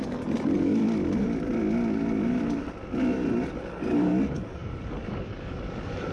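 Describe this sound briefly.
KTM dirt bike engine being ridden off-road, revving up and falling back over and over as the throttle is worked.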